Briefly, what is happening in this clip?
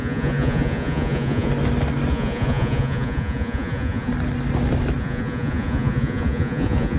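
Snowmobile engine running steadily at cruising speed, heard from the rider's seat.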